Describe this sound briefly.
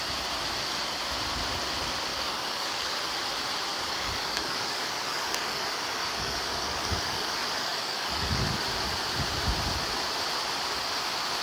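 Heavy rain falling steadily onto a paved and grassy courtyard, a constant hiss.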